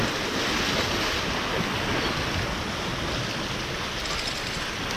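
Ocean surf breaking and washing over a rocky shore in a steady rush, with wind buffeting the microphone.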